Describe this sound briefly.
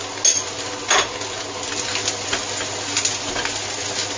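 Fried rice being stir-fried in a wok: a metal spatula scraping and tapping against the pan as the rice is turned, over a light sizzle.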